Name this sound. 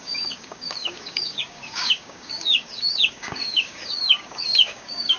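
chick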